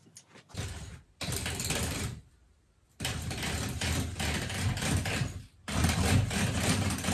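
A click as a roller blind is pushed home into its brackets, then the blind's pull chain rattling through its control clutch in three long runs as the blockout blind is wound down.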